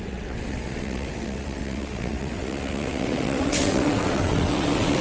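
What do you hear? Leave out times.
Motor vehicle traffic passing close by on a city street.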